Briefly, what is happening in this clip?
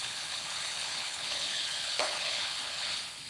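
Bread vadas deep-frying in hot oil, a steady sizzle, while they are lifted out of the pan with a slotted steel spoon.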